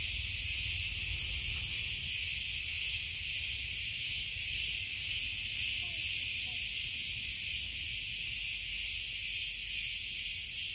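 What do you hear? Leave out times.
Cicadas singing: a loud, continuous high-pitched buzz that holds steady without a break.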